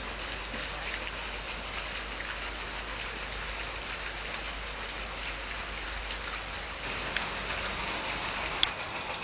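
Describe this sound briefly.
Garden-railway model goods train running along the track, its wheels clicking rapidly over the rail joints.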